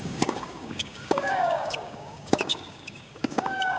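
Tennis ball struck back and forth by racket strings in a baseline rally, sharp hits about once a second. After every second hit a player lets out a long, high shriek.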